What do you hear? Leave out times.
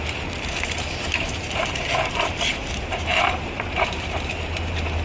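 Dogs eating dry kibble from food bowls: irregular crunching and clicking of kibble and teeth against the bowls.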